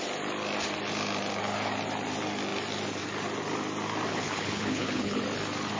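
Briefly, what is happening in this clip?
Bolens walk-behind mulch mower's Briggs & Stratton engine running steadily under load while it cuts grass.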